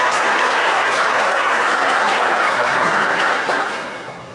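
A seated audience applauding steadily, the clapping dying away near the end.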